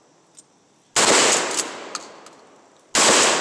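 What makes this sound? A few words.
shotgun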